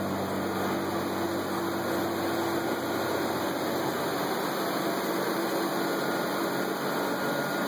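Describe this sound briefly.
A B-17 Flying Fortress's four Wright R-1820 Cyclone radial engines and propellers in cruise flight, heard from inside the bomber's nose as a loud, steady drone of several held tones over a rushing noise.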